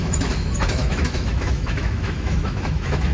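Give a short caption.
Diesel freight train drawing near and rolling past, growing steadily louder, with its wheels clicking over the rail joints.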